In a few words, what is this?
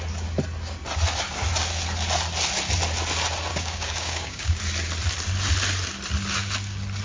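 packing wrap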